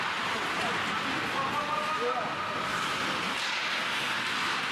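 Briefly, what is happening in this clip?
Ice hockey rink sound: skates scraping the ice, sticks and puck clacking with sharp knocks, and players calling out.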